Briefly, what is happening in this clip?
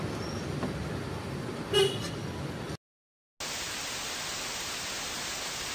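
Steady road and vehicle noise.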